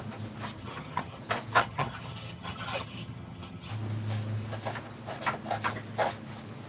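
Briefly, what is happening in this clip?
Paintbrush strokes and dabs working paint into a crack in a camper wall: a scattering of short, soft scrapes over a steady low hum.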